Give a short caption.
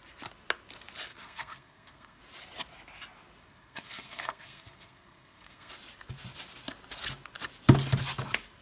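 A small cardboard box and its packaging handled by hand: scattered clicks, rustles and tearing as the flaps are opened.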